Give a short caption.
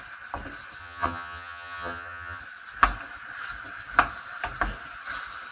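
Wooden spoon stirring chicken and vegetable strips in a non-stick frying pan: irregular knocks and scrapes of the spoon against the pan over a light, steady sizzle of frying.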